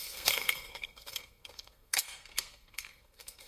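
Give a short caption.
Metal clinks, clicks and scrapes from handling an angle grinder and its discs as a flap disc is swapped for a diamond cut-off wheel. The sounds come in short, irregular bursts.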